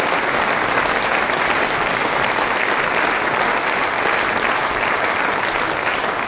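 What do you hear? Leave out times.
Audience applauding after an opera singer's number.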